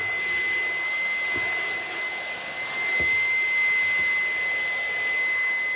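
Dyson cordless stick vacuum running steadily while vacuuming up sand. A high, even whine sits over a rushing hiss of suction.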